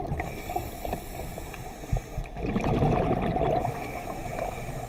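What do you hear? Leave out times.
Scuba diver breathing through a regulator underwater: a short hissing inhale.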